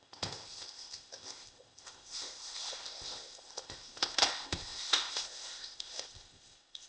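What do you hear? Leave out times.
Plastic screen bezel of a Sony VAIO SVE17 laptop being prised off by hand, its retaining clips snapping loose in irregular sharp clicks.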